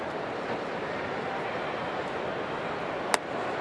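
Steady murmur of a ballpark crowd, with a single sharp pop about three seconds in: a slow breaking ball landing in the catcher's mitt for a called strike.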